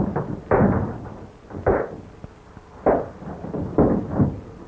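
A fistfight on an old film soundtrack: about six sudden thuds and slaps of blows and bodies striking a wall and the floor, spread over four or five seconds.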